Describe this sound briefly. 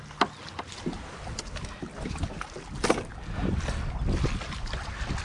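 Wind rumbling on the microphone over water moving against a plastic pedal kayak's hull, with scattered sharp knocks and clicks from handling on the kayak.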